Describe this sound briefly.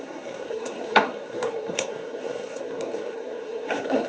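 Wooden hold-down clamps with bolts and washers being handled and set down on a perforated MDF CNC router table: a few light knocks and clatters.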